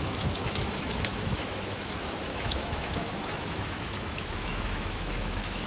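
Steady rain falling on wet pavement and puddles, an even hiss dotted with the ticks of single drops landing close by.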